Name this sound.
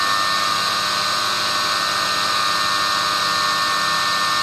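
machine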